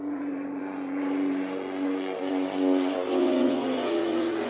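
Piper Seneca twin with Continental TSIO-360 engines flying low overhead: a steady propeller drone with a regular pulsing beat. It grows louder as the plane passes and drops slightly in pitch near the end.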